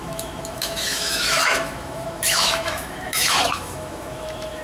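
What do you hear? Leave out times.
Stirring and scraping a dish of chicken tadka in a cooking pan.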